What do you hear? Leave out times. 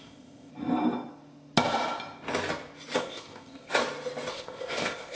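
A spatula scraping and knocking sweet potato fries off a metal baking sheet onto a plate: repeated scrapes, knocks and clatter.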